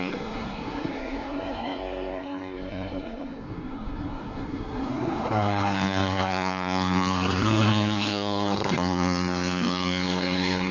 Towcester, UK - british motorcycle grand prix 2022 ... moto three ...
british motorcycle grand prix 2022 ... moto three free practice one ... zoom h4n pro integral mics ... on mini tripod ...